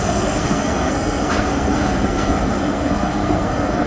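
Air compressor of a BB 22200 electric locomotive running: a steady mechanical drone with a low hum in it, with a few faint clicks from about one and a half seconds in.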